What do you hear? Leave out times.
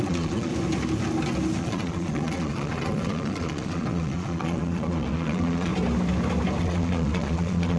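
A ZM800 15 kW shredder running steadily under load, grinding coiled perforated strip scrap with a dense, continuous rattling clatter over its steady hum.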